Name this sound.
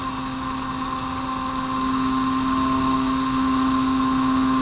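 electric motor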